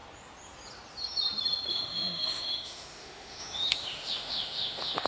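Blue-and-white flycatcher singing: a long, clear whistled note held for about a second and a half, then a quick run of about six downward-slurred whistles. There are a few sharp clicks during the second phrase.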